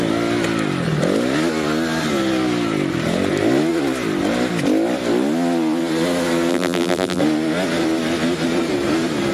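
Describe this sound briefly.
Honda CRF250R single-cylinder four-stroke motocross engine under hard riding.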